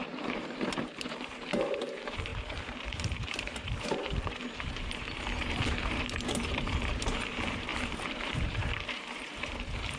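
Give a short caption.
Mountain bike ridden along a dirt forest singletrack: tyre noise on the trail with frequent small clicks and rattles from the bike, and irregular gusts of wind buffeting the microphone.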